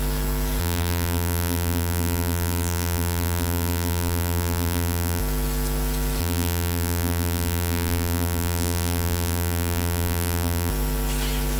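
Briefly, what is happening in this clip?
Steady 50 Hz electrical mains hum with a stack of higher overtones and a faint hiss underneath.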